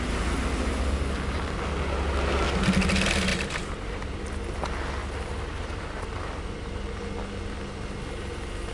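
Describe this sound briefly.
Industrial sewing machine with its table-mounted motor humming steadily while stitching a leather jacket.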